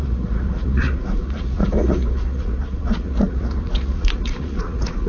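Young Komondor puppies nuzzling and mouthing in a pile, making soft wet clicks and smacks, with a faint brief squeak about two seconds in.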